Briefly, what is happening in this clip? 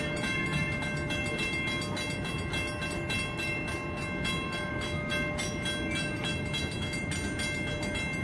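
Streamlined passenger cars of a long train rolling steadily past, wheels rumbling and clicking over the rail joints. A grade-crossing warning bell rings steadily over it.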